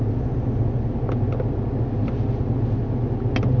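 Steady low hum of a 2003 Cadillac's engine idling, with a few soft clicks from the keys of a GM Tech 2 scan tool being pressed, two of them close together near the end.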